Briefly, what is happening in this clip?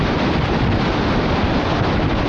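Steady rush of wind over a roof-mounted camera's microphone on a truck driving at highway speed, mixed with the hiss of tyres and spray on the rain-soaked road.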